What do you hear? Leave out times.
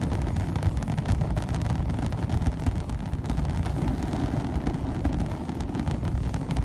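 Fireworks barrage: many aerial shells bursting in rapid, overlapping booms and crackles over a heavy low rumble.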